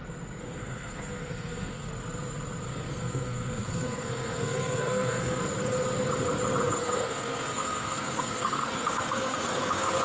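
DB Class 101 electric locomotive hauling a passenger train as it approaches, growing steadily louder, with a steady high whining tone over the running noise of the train.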